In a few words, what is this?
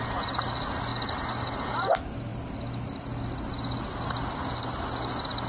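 golf shot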